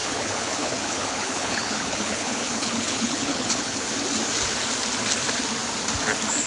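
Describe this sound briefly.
Shallow rocky creek running over stones and gravel: a steady rush of water.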